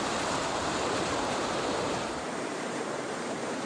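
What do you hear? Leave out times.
Rapids of a mountain stream: whitewater rushing over boulders in a steady roar.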